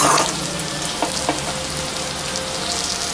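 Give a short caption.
Diced potatoes roasting in oil in a kadai, sizzling steadily.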